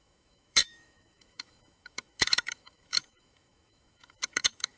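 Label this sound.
air rifle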